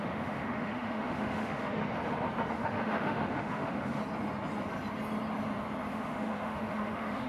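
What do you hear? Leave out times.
Double-stack intermodal freight train's loaded container well cars rolling past.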